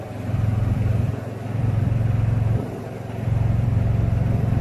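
Golf cart's motor running as the cart drives along the road, a steady low hum that drops away briefly at the start, about one and a half seconds in, and again around three seconds.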